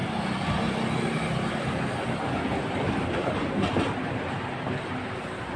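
Street traffic: a vehicle engine running and passing nearby over the hum of a busy road, loudest about three and a half seconds in.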